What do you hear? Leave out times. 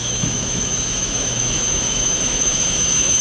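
E7/W7-series Shinkansen train pulling into the platform: a steady high whine over a rushing noise, growing slowly louder.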